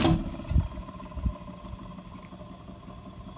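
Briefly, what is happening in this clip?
Worn inducer motor from a 2003 Carrier gas furnace, its blower wheel spun and the assembly turned by hand.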